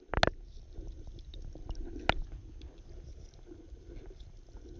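Muffled underwater sound picked up by a waterproof camera held below the surface: a low, steady water rumble, broken by two sharp knocks right at the start and another about two seconds in.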